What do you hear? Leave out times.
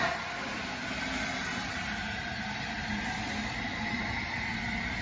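LNER A4 steam locomotive hissing steam at low speed.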